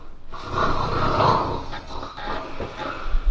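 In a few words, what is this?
snoring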